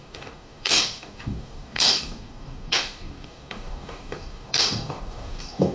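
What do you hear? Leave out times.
Tegu magnetic wooden blocks snapping together, the magnets giving a sharp wooden click-clack. There are six loud clicks at irregular intervals, with fainter taps and knocks of wood between them.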